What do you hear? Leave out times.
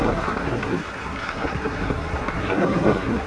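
Wind buffeting the microphone over the rumble and crunch of an electric mountain bike's tyres rolling across sand and gravel, swelling and easing with the rough track.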